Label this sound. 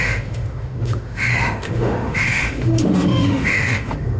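crow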